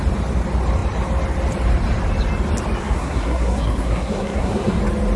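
STILL R60-30 electric forklift driving and turning: a steady motor hum over a low rumble, a little stronger near the end.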